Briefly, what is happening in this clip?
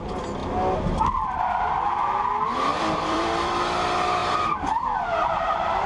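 Nissan Skyline R34 drift car heard from inside the cabin: the engine revs up and down over and over while the tyres squeal through slides.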